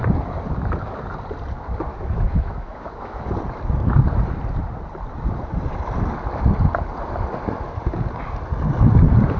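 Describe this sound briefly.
Sea water lapping and slapping against the hull of a small drifting boat, in uneven swells, with wind buffeting the microphone and a few small knocks.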